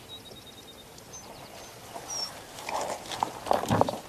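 A hooked fish thrashing and splashing at the surface beside a kayak as it is landed, starting about three seconds in with a run of sharp splashes. Before that, faint bird chirps over light water lapping.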